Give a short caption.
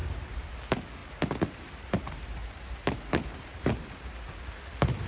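Aerial fireworks display.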